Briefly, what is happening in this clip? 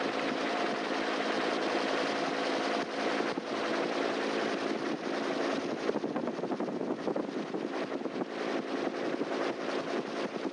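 A loud engine running steadily, with a few constant tones over a dense rattle.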